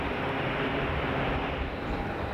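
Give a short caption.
Lockheed C-130 Hercules four-engine turboprop taxiing: a steady propeller drone.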